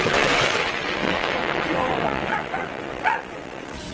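Heavy rain pouring through trees, loudest in the first second or two and then easing. A few short yelps or calls sound over it about two to three seconds in.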